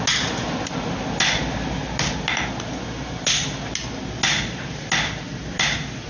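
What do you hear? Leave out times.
Hand hammer striking red-hot iron on a steel block anvil.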